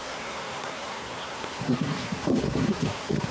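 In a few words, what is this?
horse hooves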